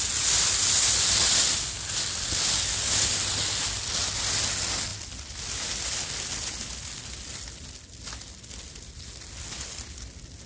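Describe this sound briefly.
Rustling of plastic tent sheeting, with uneven stretches of louder and softer crinkling hiss.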